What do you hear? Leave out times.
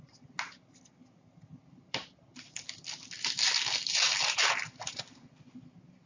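A 2011-12 Upper Deck Series 1 hockey card pack being torn open.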